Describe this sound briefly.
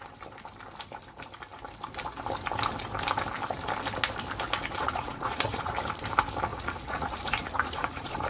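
Pork back-bone and cabbage stew boiling hard in a pot: a dense, irregular bubbling and popping.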